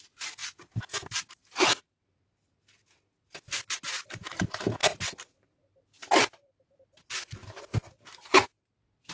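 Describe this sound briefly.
Blue painter's masking tape pulled off the roll and torn into strips, with hands pressing it flat, heard as a series of short rips with silent gaps between them.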